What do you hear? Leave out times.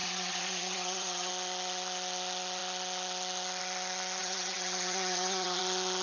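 Pulse jet engine running on thermally cracked propane, giving a steady one-pitch buzzing drone with a few brief dips.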